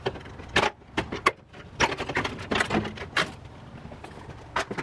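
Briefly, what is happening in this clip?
Hand tools working on a truck engine: sharp metal clicks and clinks.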